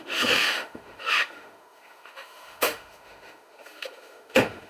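A plastic Instax Wide 300 camera body scraping on a wooden workbench and being handled: two short rubbing scrapes in the first second and a half, then two sharp plastic clicks, one near the middle and a louder one near the end.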